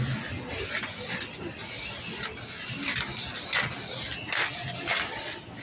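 Aerosol spray paint can hissing in short, repeated bursts as paint is laid on in quick strokes, with a sharp click about four and a half seconds in.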